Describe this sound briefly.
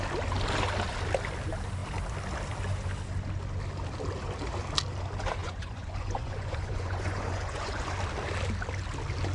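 Sea water lapping and splashing against shoreline rocks, swelling and easing, over a steady low hum.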